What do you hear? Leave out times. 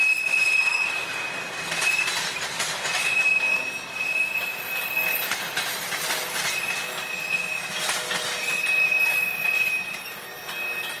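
Freight cars rolling past on yard track with a steady rumble and clatter.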